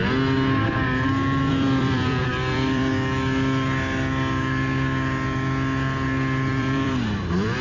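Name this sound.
snowmobile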